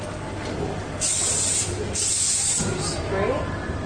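Two short blasts of hairspray, each lasting about half a second with a brief gap between, sprayed onto a section of hair.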